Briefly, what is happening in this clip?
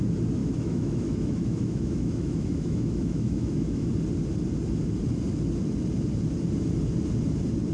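Steady low rumble inside the cabin of a Boeing 737-700 on approach: its CFM56 jet engines and the rush of air over the extended flaps, unchanging throughout.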